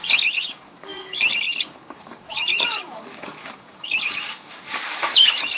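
Budgerigars chattering in a breeding colony: short warbling calls repeated about once a second.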